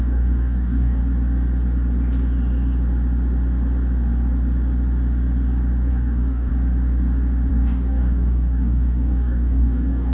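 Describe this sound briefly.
A steady low mechanical hum that never changes in pitch or level.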